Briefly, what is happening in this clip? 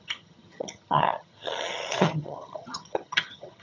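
Close-up mukbang eating sounds: wet chewing and lip-smacking of a mouthful of curry and rice eaten by hand, with many short sharp mouth clicks.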